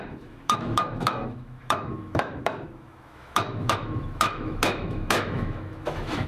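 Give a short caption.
Hammer driving nails into wooden framing strips.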